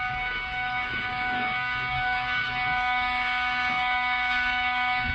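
Steady electric whine from the Geiger HPD20 motor and controller of an Aeros ANT electric trike, standing armed with the propeller still. It is made of several even, unchanging tones, with a lower hum joining about one and a half seconds in, and it cuts off suddenly at the end.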